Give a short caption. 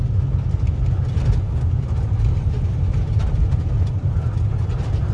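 Truck engine running steadily, heard from inside the cab while driving: a low, even drone with scattered light rattles.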